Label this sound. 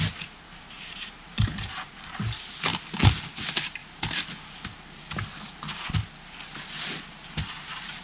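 saw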